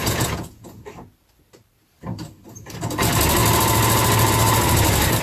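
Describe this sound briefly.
Electric sewing machine stitching fabric squares together in two runs.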